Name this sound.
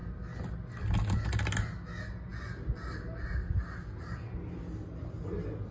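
lobster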